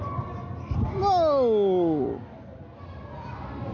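A thump about a second in, then a young girl's long yell that glides steadily down in pitch for about a second as she leaps into a pit of foam blocks, over the din of a large trampoline hall.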